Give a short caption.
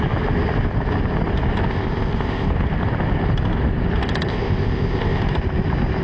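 Wind buffeting a GoPro microphone on a fast mountain-bike descent, over a steady low rumble of the tyres on rough pavement, with frequent sharp rattles and clicks from the bike's parts over bumps.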